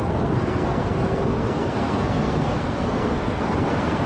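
Steady wind rush on the microphone and tyre noise from a Zero DSR electric motorcycle riding at speed on the road, with no engine sound.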